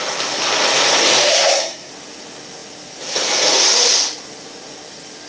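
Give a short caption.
A person breathing heavily close to the microphone.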